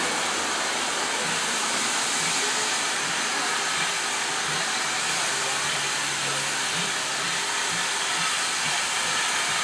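Steam tank locomotive letting off steam in a steady, unbroken hiss.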